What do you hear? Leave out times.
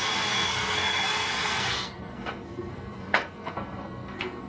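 Cordless drill running at a steady speed, spinning a bolt into a nylon lock nut.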